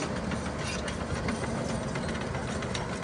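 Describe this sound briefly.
Crawler bulldozer's diesel engine working under load while its steel tracks clatter as it pushes dirt.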